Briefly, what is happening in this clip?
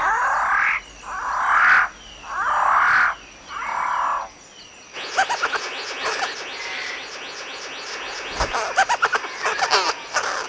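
Rainforest animal chorus.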